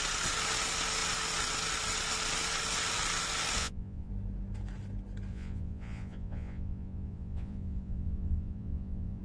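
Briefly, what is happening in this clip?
Angle grinder with an abrasive disc grinding the steel of a rusty shovel blade and its socket, a loud steady grinding.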